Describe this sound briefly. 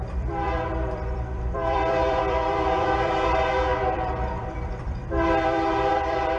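Union Pacific diesel locomotive's air horn sounding a long run of blasts, long and short, beginning with a long-long-short-long pattern, the grade-crossing signal.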